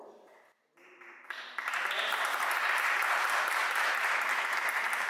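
Audience applauding: the clapping builds up over the first two seconds, then holds steady and loud.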